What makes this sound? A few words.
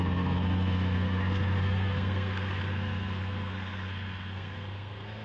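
snowmobile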